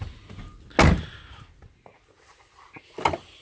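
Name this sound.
car door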